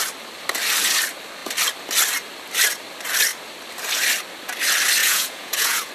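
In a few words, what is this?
hand tool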